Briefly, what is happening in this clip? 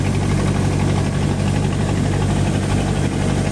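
A boat's motor running steadily with a low, even hum.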